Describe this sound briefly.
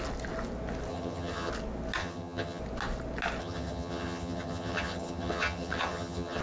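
Gloved hands squeezing and mashing tofu with raw ground chicken in a glass bowl: faint wet squishing with scattered sharp clicks at irregular moments.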